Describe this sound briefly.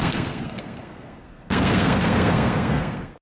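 Consumer fireworks firing in rapid succession: a dense volley of shots and crackling bursts that tails off.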